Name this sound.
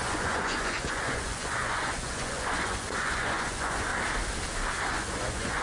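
footsteps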